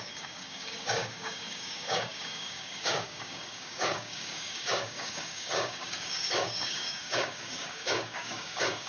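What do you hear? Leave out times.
Ex-Canadian National 2-6-0 steam locomotive No. 89 passing under load.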